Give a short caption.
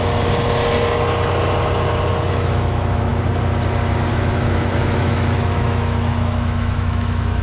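Brabus-tuned Mercedes-Benz CLS engine idling steadily with a low rumble.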